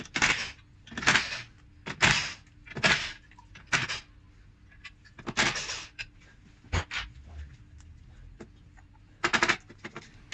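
Cordless power driver spinning in short bursts about a second apart, undoing the 9 mm bolts that hold a clutch pressure plate to the flywheel. Near the end there are a few quick metal clatters as the loosened pressure plate is handled.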